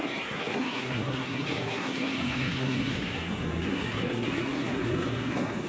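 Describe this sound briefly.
A river barge's diesel engine drones as it passes.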